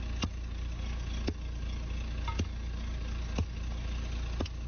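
Steel hand tamper striking the packed soil at the bottom of a post hole about once a second, five thuds in all, compacting the base. An engine idles steadily underneath.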